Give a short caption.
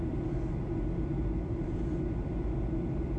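Steady in-flight cabin noise of a Boeing 737-800 heard from a window seat over the wing: the CFM56-7B jet engines and the airflow make a constant low drone with a deep hum and two faint high steady whines, unchanging throughout, as the airliner descends.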